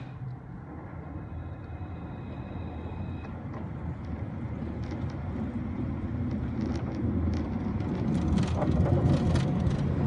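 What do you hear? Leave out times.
Alstom Citadis low-floor trams running past on curved street track: a steady rumble of wheels on rail, with a steady high-pitched wheel squeal on the curves.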